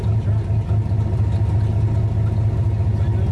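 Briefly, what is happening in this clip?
Loud engine of a hot-rod car, apparently a high-compression 355 small-block V8, heard from inside its cabin while driving: a steady drone.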